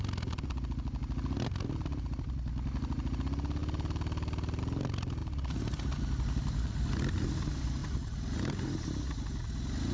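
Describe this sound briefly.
BMW R18's 1802 cc boxer twin running through a handmade 2-into-2 full-system exhaust with spiral-baffle mufflers.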